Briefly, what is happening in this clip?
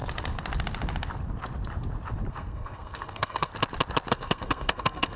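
Paintball markers firing in rapid strings of pops.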